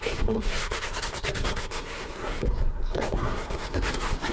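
Cloth rubbing over the leather of a work boot, wiping the surface with stain remover: a steady scratchy rubbing with a few brief louder strokes.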